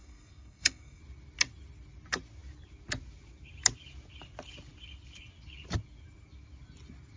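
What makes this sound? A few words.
slime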